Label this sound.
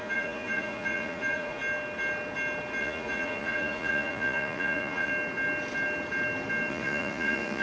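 crossing bell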